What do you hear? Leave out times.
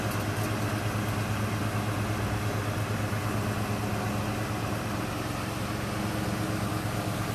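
Husqvarna R 214TC ride-on mower's air-cooled Briggs & Stratton Intek V-twin engine being started.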